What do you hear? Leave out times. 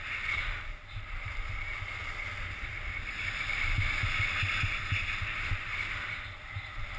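Skis sliding and scraping over groomed snow, with wind rushing over the camera's microphone.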